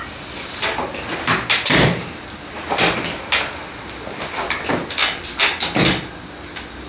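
A series of about ten soft thuds and splats as lumps of soft white food are thrown at and hit a seated man's shirt, loudest about one and a half seconds in and again about five and a half seconds in.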